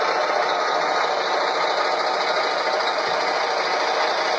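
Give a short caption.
Radio-controlled model construction machines running, a mining dump truck driving and manoeuvring: a steady mechanical whirring rattle with no deep bass.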